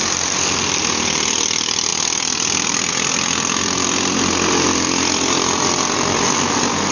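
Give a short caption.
Several microstock race cars' small engines running hard as they race together, the combined engine note swelling and easing slightly as the pack circles the track.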